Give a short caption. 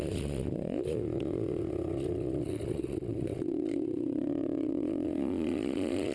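Kawasaki sport quad's engine revving hard under full throttle. Its pitch climbs and falls over and over.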